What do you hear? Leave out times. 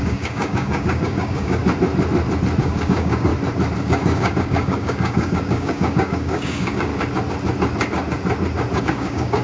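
Kobelco excavator's diesel engine running under load while its hydraulic crusher bucket crushes stone, a steady fast clatter of rock being broken in the jaw.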